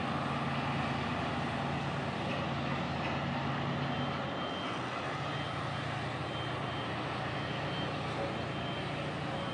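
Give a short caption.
The fishing vessel Northwestern's diesel engine running as the boat motors along the channel: a steady drone that fades slowly as it moves off.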